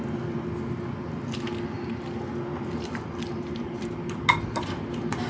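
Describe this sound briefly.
Metal fork mashing boiled sweet potato in a glass bowl.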